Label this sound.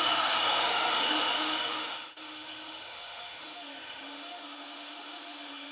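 grinder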